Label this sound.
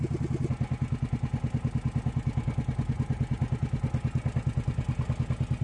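boat engine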